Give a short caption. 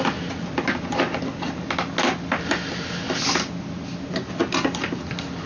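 Small plastic and metal clicks and taps as a laptop's USB board and internal parts are handled and fitted back into the chassis.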